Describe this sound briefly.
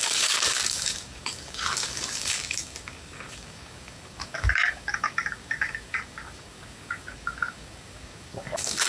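Crunching bites into crispy fried chicken and chewing, in short bursts with quiet gaps, together with the crinkle of thin plastic food-handling gloves.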